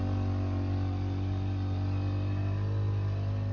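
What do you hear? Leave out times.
Small engine of a backpack power sprayer running steadily, driving the pump that forces the spray out through the lance. Its pitch wavers slightly now and then.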